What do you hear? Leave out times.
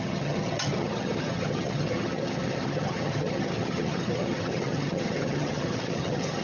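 Aquarium water bubbling steadily from the tank's air-driven filter.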